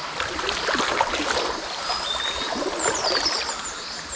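River water flowing and babbling, with a few short high bird chirps about halfway through.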